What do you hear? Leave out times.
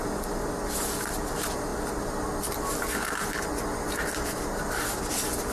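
Pages of a small paperback tarot guidebook being leafed through by hand.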